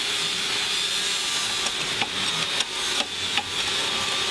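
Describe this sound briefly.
A few sharp metal clicks.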